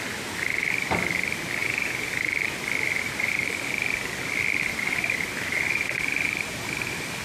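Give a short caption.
A frog calling.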